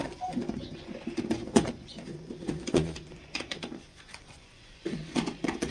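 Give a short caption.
Hands handling insulated wires and pushing them into plastic slotted wiring duct in an electrical panel: scattered rustling, scraping and small clicks.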